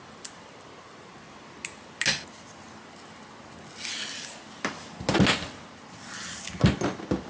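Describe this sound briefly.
Kitchen handling sounds: scattered clinks, taps and knocks of a spoon, containers and food against stainless steel and crockery, with quiet gaps between.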